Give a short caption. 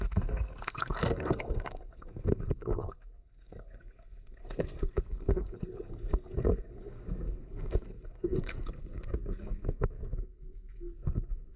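Muffled gurgling and bubbling of river water heard underwater during a dive, with many irregular knocks and thumps over a low rumble.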